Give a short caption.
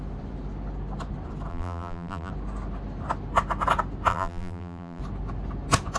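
Plastic keycaps being pressed onto the switch stems of an Ajazz K870T mechanical keyboard: scattered sharp clicks and snaps, coming in short clusters.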